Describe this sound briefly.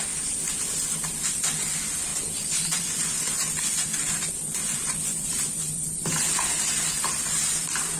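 Hands squishing and squeezing wet sand-and-cement mud in a metal pan, with irregular wet squelches and crumbling clumps.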